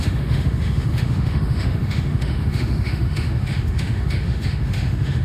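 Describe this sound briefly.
Idling scooter and car engines in stopped traffic on a bridge.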